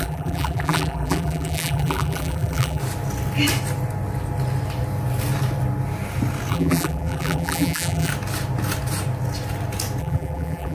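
Small squares of colour paper rustling and tapping as they are picked up and pressed onto a glued paper sheet: light, irregular clicks and crinkles over a steady low hum.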